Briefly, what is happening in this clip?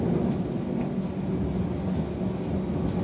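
London Underground District Line train running at speed, heard from inside the carriage: a steady, even rumble of wheels on rail with occasional faint clicks.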